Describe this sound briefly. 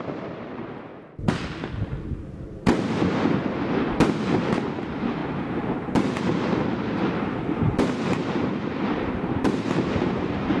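Consumer firework barrage cakes firing: a rapid string of sharp bangs over dense crackling.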